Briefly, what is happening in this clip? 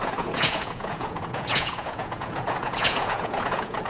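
Horse-drawn carriage on the move: a steady rattling noise.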